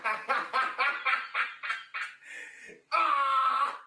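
A man laughing: a rapid run of pitched ha-ha pulses, about five a second, fading out after about two seconds, then a single drawn-out high cry lasting about a second near the end.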